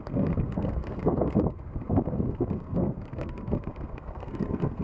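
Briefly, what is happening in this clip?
Wind buffeting the microphone of a camera carried on a moving bicycle: a continuous, gusty low rumble that rises and falls, with the rolling noise of the ride underneath.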